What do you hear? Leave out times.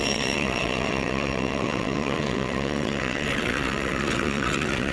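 Union Pacific diesel freight locomotives running past close by, a dense steady rumble of engines and rolling wheels.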